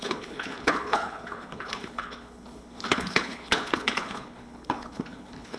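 Wiring harness and plastic connectors being handled and fed through behind a plastic panel: irregular rustling with scattered clicks and taps, several sharp clicks about three to four seconds in.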